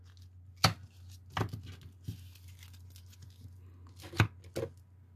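Clear plastic coin holders being handled, crinkling and clicking as a coin is picked up, in a few separate clicks and rustles, the loudest about half a second in.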